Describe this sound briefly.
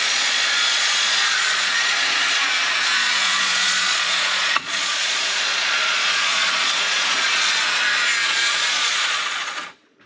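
Corded circular saw cutting a sheet of plywood roof decking in one long, steady cut.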